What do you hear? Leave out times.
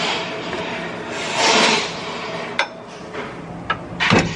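Brake caliper and its bolts being handled and fitted by hand.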